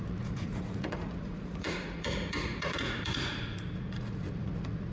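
Sharp clicks and taps, a quick cluster of about eight in under two seconds starting about two seconds in, as a wire's retaining clip is worked loose from the truck's fuse block by hand. A steady low hum runs underneath.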